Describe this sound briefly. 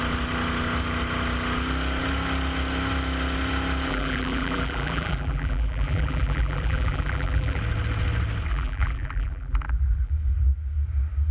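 Small race boat's engine running at speed, heard onboard.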